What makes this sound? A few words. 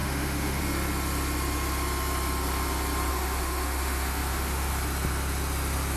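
stump grinder engine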